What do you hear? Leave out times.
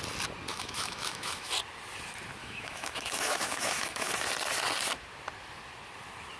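Fingernails scratching and rubbing on a trampoline.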